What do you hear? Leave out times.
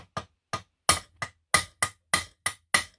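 Hammer striking a steel punch against the rim of an aluminium scooter crankcase's bearing seat, in runs of quick, sharp metallic taps with a pause before the last run. This is the staking of a worn, too-loose bearing bore, raising its edge so the bearing will fit tight.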